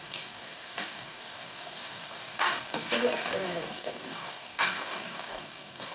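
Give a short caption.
Mutton pieces sizzling in oil in an aluminium pressure cooker while a steel ladle stirs and scrapes them, browning the meat with the freshly added spices. Sharp knocks of the ladle against the pot.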